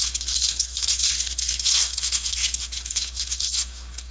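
Foil trading-card pack wrapper being torn open and crinkled by hand, a dense crackling that dies away near the end.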